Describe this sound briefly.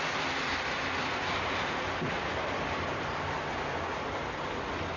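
O gauge model train running on three-rail track close by.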